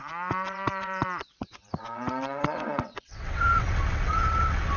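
A cow mooing twice, a long call and then a shorter, falling one, over a run of sharp clicks. A little over three seconds in, this gives way suddenly to a steady low engine drone with an intermittent wavering high beep.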